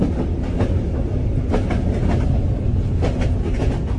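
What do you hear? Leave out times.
Train running along the tracks: a steady low rumble with a rapid clickety-clack of wheels over the rails.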